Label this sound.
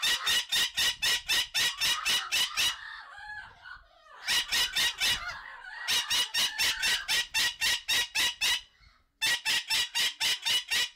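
parrot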